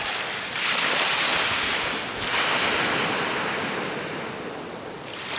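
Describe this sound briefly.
Small waves breaking and washing up on a sandy beach.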